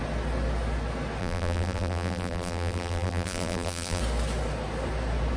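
Steady low room hum, with a few faint brief rustles in the middle as crushed Ritz cracker crumbs are sprinkled over haddock fillets in a baking dish, and a short click just before the end.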